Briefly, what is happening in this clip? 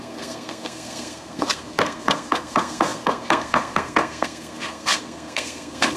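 Soft bread-stick dough being worked by gloved hands and a scraper on a floured worktable.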